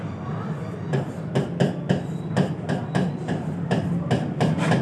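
Pen tip tapping and clicking on the glass of an interactive touchscreen board while numbers are written: a run of irregular sharp ticks, over a steady low hum.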